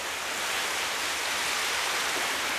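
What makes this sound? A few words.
sea waves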